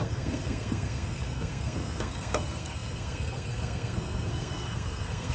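Busy market background: a steady low rumble, with a couple of light clicks of a metal spoon against a plate.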